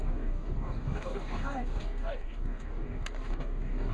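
A boat's engine runs steadily under wind and water noise, while voices call out in drawn-out, rising-and-falling shouts about a second in.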